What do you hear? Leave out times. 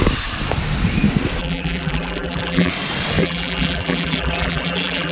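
Footsteps on a wooden footbridge.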